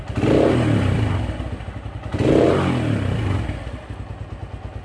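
Keeway Cafe Racer 152's single-cylinder engine idling with a steady beat and revved twice by the throttle, each rev rising and falling back to idle.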